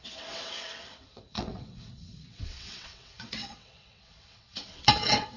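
A metal camping pot and its folding wire handle clink, with separate clicks, as the pot is lifted and set onto the pot supports of a small gas canister stove. The loudest sound is a ringing metal clatter near the end, as the pot lands on the supports. A short hiss comes about half a second in.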